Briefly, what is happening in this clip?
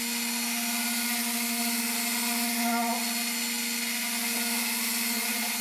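Orbital car polisher with a foam pad run at a set speed (speed 4) on car paint.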